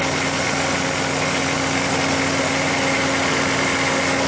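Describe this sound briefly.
Kohler 180 kW diesel generator set's John Deere 6081 inline-six diesel engine running steadily at a constant governed speed of about 1800 rpm.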